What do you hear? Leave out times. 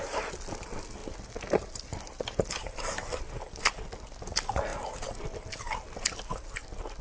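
A person eating close to the microphone: bites and chewing, heard as many short clicks and crackles with a few softer, longer mouth sounds between them.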